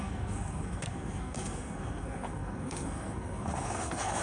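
Hands handling old intake-manifold gasket material on a cardboard-covered bench: four light clicks spread over the first three seconds, then a short rustle near the end.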